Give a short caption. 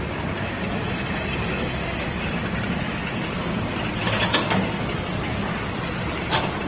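Steel roller coaster train running on its track as it climbs the vertical lift and crests the top.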